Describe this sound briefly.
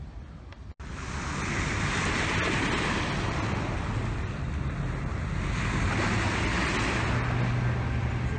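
Water rushing and wind buffeting the microphone aboard a moving motorboat, over a low engine rumble.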